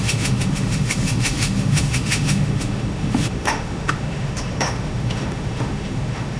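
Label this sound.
spice grinder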